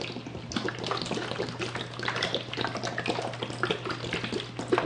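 Liquid developer squirted from a plastic squeeze bottle onto paper prints in a plastic developing tray, splashing and trickling in short, irregular spurts.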